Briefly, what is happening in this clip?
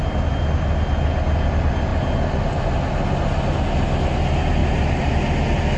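Diesel-electric multiple unit (DEMU) pulling out past the platform: the power car's diesel engine runs with a steady low hum under the rolling noise of the wheels on the rails.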